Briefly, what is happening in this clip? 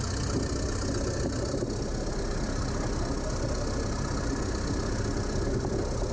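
Caterpillar D7 3T crawler dozer's diesel engine running steadily as the dozer travels.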